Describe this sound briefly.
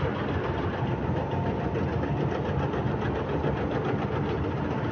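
Combine harvester running steadily under load while cutting and threshing paddy, its engine and machinery heard close up from the operator's platform.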